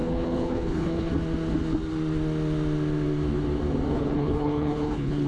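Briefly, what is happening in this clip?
Kawasaki ZX-10R's inline-four engine running steadily under light throttle, its pitch rising and falling gently with small throttle changes.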